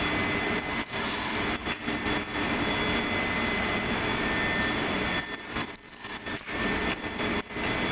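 Steady drone of running machinery in an engine room, with a few steady whining tones over it. The noise dips briefly several times, most deeply around the middle.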